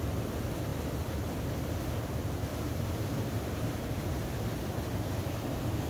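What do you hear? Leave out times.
Waterfall pouring onto rocks into a foaming plunge pool.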